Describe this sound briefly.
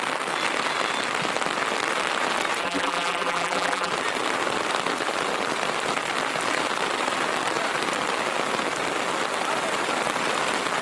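Heavy rain pouring down: a steady, dense hiss with no let-up.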